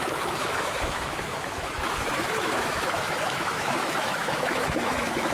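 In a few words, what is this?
stream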